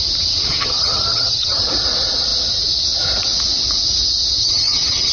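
Steady chorus of singing insects: a continuous high-pitched shrill drone that holds level throughout.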